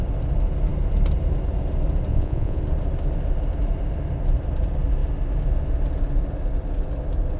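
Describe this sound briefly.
Diesel engine of a custom soft-top Land Rover Defender 90 running steadily as it drives along, with road noise.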